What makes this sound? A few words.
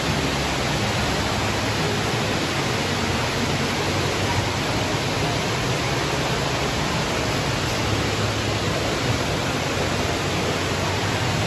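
waterfall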